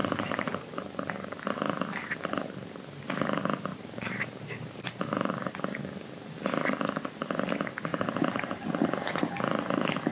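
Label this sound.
cat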